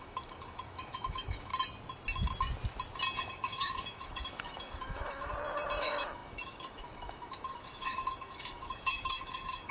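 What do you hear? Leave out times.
Cowbells on a herd of cattle clinking and jangling irregularly as the animals walk.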